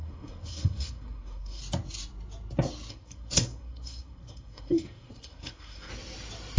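A kitchen knife cutting vegetables on a board: a few light, sharp clicks at irregular spacing, about one a second.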